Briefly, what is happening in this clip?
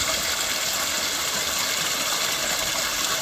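Steady rush of flowing water.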